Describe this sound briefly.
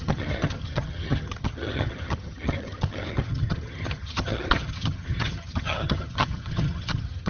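A runner's footsteps on a dirt path.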